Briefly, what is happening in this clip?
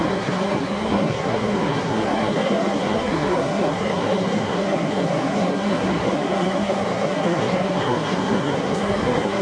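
Running noise of a JR East Joban Line train heard from inside the passenger car as it pulls out of the station and gathers speed: a steady rumble of wheels on rail with a faint hum from the running gear and a few light clicks.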